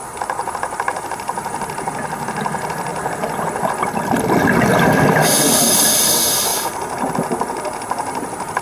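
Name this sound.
scuba regulator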